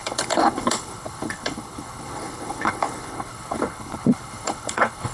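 Irregular small clicks and taps of a screwdriver working a bolt on a scooter kickstand bracket as it is tightened by hand, with a couple of sharper clicks near the end.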